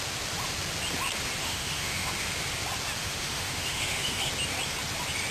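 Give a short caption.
Bird calls.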